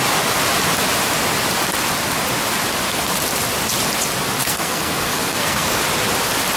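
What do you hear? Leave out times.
Small campfire of burning coconut husk crackling over a steady hiss, with a few sharp pops.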